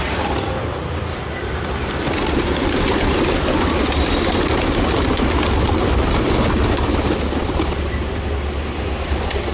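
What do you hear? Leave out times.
A flock of domestic pigeons flapping their wings as they come down together onto grain, with some cooing.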